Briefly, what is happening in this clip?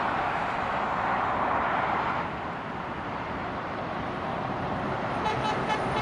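Steady roar of dual-carriageway traffic, the tyre and engine noise of cars and lorries passing.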